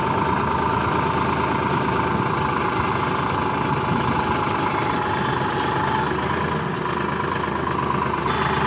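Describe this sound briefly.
Tractor's diesel engine running steadily under load while pulling an inter-row cultivator through a maize field, heard from the driver's seat, with a steady whine in the mix.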